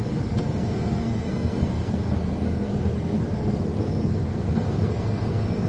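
Cockpit noise of a twin-engine business jet accelerating down the runway at takeoff power: a loud, steady engine hum over a low rumble from the roll.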